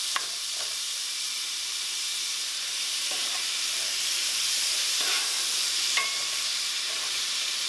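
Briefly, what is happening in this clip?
Bell peppers and onions sizzling steadily in oil and a little water in a cast-iron skillet while a wooden spoon stirs them, with a few sharp taps of the spoon against the pan that ring briefly.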